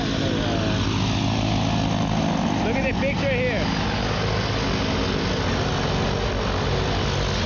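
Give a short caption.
Twin-engine propeller plane running on the ground close by: a loud, steady engine-and-propeller drone with the rush of prop wash blowing over the microphone.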